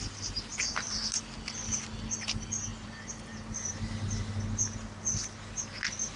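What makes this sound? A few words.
cricket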